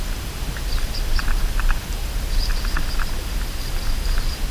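Wind rumbling on the microphone, with scattered small, irregular clicks and taps.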